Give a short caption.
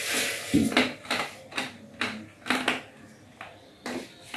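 Handling noise from a plastic tub turned over and moved in the hands: a run of irregular rubs, scrapes and light taps.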